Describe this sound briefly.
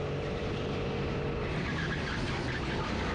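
Go-kart engine running hard on a race track, its pitch rising and falling as it accelerates and slows through the corners, with a few short high tyre squeals.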